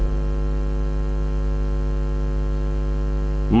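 Steady electrical mains hum: a constant low buzz made of many evenly spaced tones, unchanging throughout.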